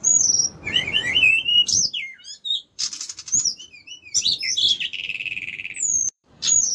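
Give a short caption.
Male pied bushchat singing at length: quick phrases of rapid up-and-down whistled notes, broken by harsh scratchy passages and short pauses.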